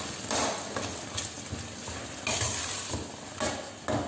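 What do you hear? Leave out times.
Metal spatula stirring a thick green masala paste through frying vegetables in a stainless steel kadai, scraping and clacking against the pan about half a dozen times, the first stroke the loudest, over a faint sizzle of frying.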